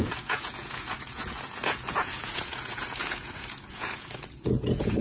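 Clear plastic packing bag and bubble wrap crinkling and rustling as hands work them open, a string of irregular crackles with a few heavier handling bumps near the end.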